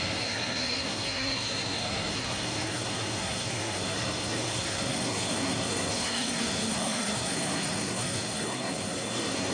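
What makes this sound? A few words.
diesel locomotive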